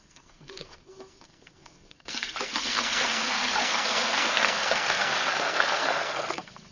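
Water poured from a vessel into a steel bowl, splashing steadily for about four seconds. The pouring stops briefly, then starts again near the end. It is the water for a final rinse of fish in salt, turmeric and lemon juice.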